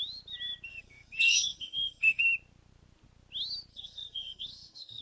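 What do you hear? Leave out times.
Male cockatiel whistling: a string of clear, short phrases of notes sliding up and down, with brief pauses between them and a few sharper chirps mixed in.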